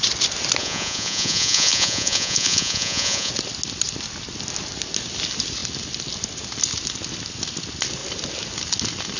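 Small wood campfire crackling, with sharp irregular pops; the loudest pop is about seven and a half seconds in.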